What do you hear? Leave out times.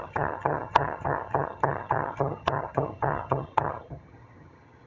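Cleaver chopping on a plastic chopping board.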